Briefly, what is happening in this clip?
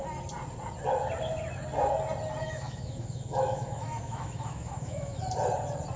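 Birds calling.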